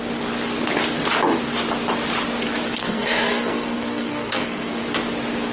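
Light clicks and scrapes of a sheet-aluminium airplane rib and fluting pliers being handled on a wooden workbench, with a sharp click about four and a half seconds in as the pliers go onto the rib's flange. A steady low hum runs underneath.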